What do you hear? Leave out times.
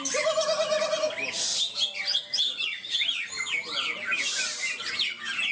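Many caged green leafbirds (cucak ijo) singing at once in a contest: a dense, overlapping chorus of fast chirps, squawks and whistled phrases.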